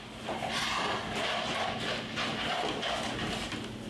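A single heavy thump on a wooden tabletop near the end, as a child climbs up onto the table.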